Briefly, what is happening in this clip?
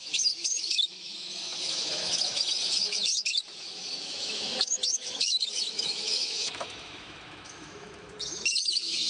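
Many caged lovebirds, mostly Fischer's lovebirds, chattering and squeaking together in a dense, high-pitched din with scattered clicks.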